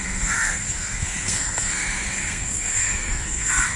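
Crows cawing, several separate calls, over a steady high-pitched tone, recorded through a phone's built-in microphone.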